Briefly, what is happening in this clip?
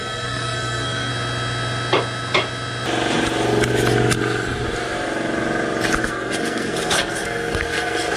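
An engine running steadily.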